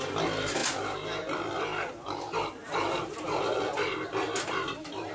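A pig squealing loudly and without a break, shut in a metal weighing cage on a platform scale.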